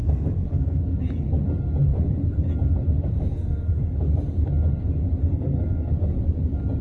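Container freight train rolling past at close range: a loud, steady rumble of the wagons and their wheels on the rails.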